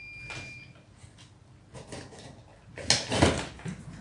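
Cardboard carton being opened by hand: faint handling at first, then a near-quiet pause, then the box flaps are pulled open with a scraping rustle about three seconds in.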